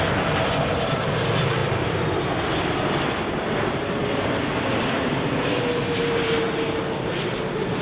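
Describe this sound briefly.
Boeing 777 twin jet engines running loud and steady as the airliner passes.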